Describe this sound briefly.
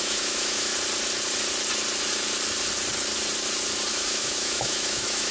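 Sliced mushrooms sizzling steadily in a nonstick frying pan, over a steady hum.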